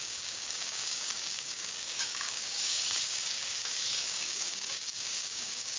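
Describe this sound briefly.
A5 wagyu sirloin and browned fat sizzling steadily on a hot steel teppanyaki griddle. A few sharp clicks and scrapes come from the knife and spatula meeting the steel plate as the steak is sliced.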